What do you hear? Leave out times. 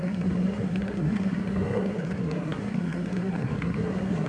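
Small trail motorbike engine idling steadily, its pitch holding even.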